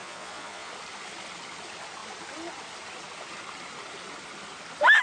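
Creek water running steadily over rocks, a constant rushing. Near the end a person lets out one short, high-pitched cry that falls in pitch.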